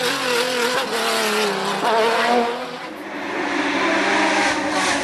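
Ferrari 550 GT's V12 engine at high revs under full throttle, its pitch rising and falling as the race car pulls away. It fades a little after two and a half seconds in, then grows louder again as the car comes back towards the microphone.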